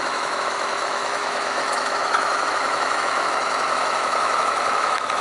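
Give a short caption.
A reversing alarm on heavy farm or transport machinery beeping in a steady, regular pattern over a running diesel engine.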